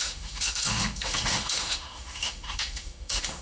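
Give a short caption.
A saw chain being pulled off a chainsaw bar and handled: a run of light, irregular metallic clicks and rattles from the chain's links.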